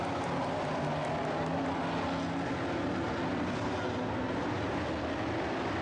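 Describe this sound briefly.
A pack of dirt-track race trucks running hard together: a steady, loud drone of several engines at once, their pitches wavering as the trucks go through the turn and down the straight.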